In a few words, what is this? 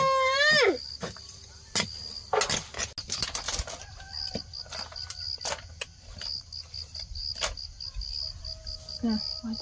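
baby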